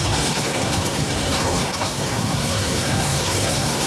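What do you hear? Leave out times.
Mushrooms and onion sizzling in a frying pan as they are stirred with wooden chopsticks: a steady frying hiss with frequent small clicks and taps of the chopsticks against the pan.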